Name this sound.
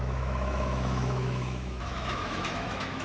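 tractor engine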